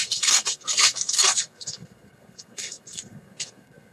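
Foil wrapper of a trading card pack crinkling and tearing as it is opened, in a quick run of crackly rustles over the first couple of seconds, then a few short rustles of the cards being slid out and handled.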